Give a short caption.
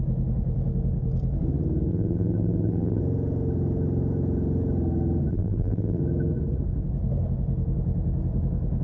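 Polaris RZR side-by-side engine running steadily while driving, its pitch shifting slightly a couple of times.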